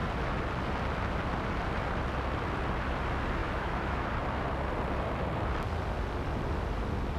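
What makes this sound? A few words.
paramotor engine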